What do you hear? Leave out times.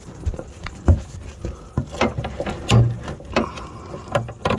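Hands working in a car boot: the felt carpet lining rustles and scrapes as it is held back, with irregular sharp clicks and knocks from plastic wiring-harness plugs being pushed back onto the park assist module.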